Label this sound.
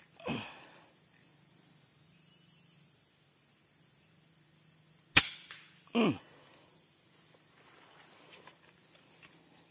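air rifle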